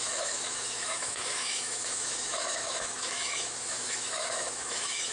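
Diced onion and bell peppers sizzling in olive oil in an enamelled cast-iron Dutch oven, softening over the heat, while metal tongs stir them with short scraping strokes against the pot roughly once a second.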